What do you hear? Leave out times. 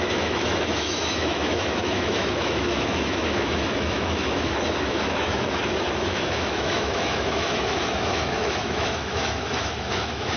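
Freight train of covered hopper cars rolling past close by.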